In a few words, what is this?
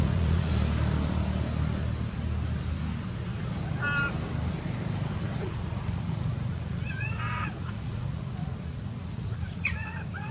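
monkey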